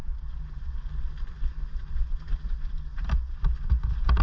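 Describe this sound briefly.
An electric mountain bike riding over a rough dirt and stone track: a constant low rumble of wind on the helmet microphone and tyres on the ground, with frequent sharp knocks and rattles as the bike jolts over stones and roots. A faint steady whine.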